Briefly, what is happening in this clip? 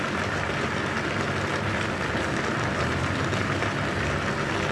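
Fish and vegetable tajine simmering in an uncovered frying pan: a steady sizzle that does not change.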